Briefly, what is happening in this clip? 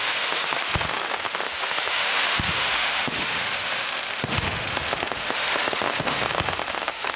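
Professional aerial firework shells bursting one after another.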